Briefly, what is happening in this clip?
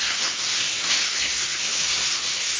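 Catfish pieces in teriyaki marinade frying in oil in a titanium ceramic square pan, sizzling steadily with a few small crackles.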